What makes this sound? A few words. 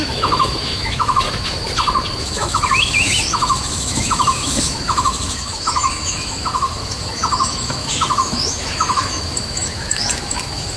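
bird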